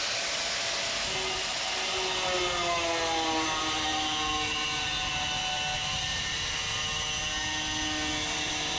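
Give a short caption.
Handheld angle grinder cutting the edge of a ceramic floor tile: a steady grinding hiss over the motor's whine, which slides down in pitch as the blade is pressed into the tile. The cut runs in two long passes.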